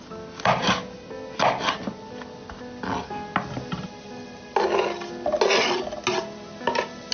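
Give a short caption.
Kitchen knife chopping mushrooms on a wooden cutting board.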